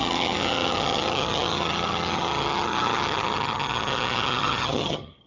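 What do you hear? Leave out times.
Electric jigsaw sawing through a motorhome's insulated roof to cut the opening for a roof air conditioner.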